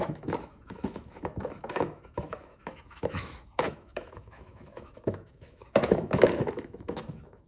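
A Nova Scotia duck tolling retriever panting as she noses and paws a taped-shut cardboard tissue box across a carpet, working to get treats out. Irregular knocks and scuffs of the box go on throughout, with a louder flurry about six seconds in.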